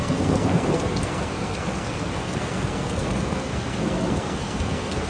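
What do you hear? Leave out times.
Heavy rain pouring steadily.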